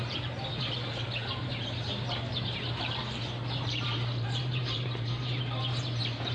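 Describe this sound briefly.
Many birds chirping in quick, overlapping calls, over a steady low hum.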